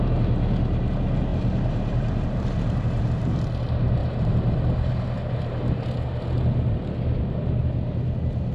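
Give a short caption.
John Deere 5075E diesel tractor running steadily under load, driving an E12 flex-wing rotary mower cutting pasture: a constant engine drone with the mower's blade noise over it.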